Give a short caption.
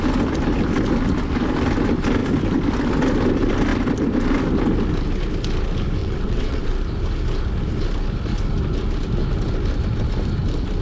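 Wind rushing over an action camera's microphone while riding a bicycle, a steady low rumble.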